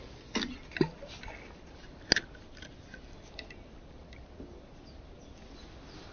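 A few small, sharp clicks and ticks, the sharpest a little over two seconds in, over a quiet background.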